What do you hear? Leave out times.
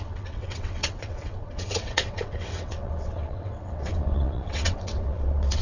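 Scattered light clicks and knocks from a Milwaukee cordless circular saw being handled while its blade depth is set.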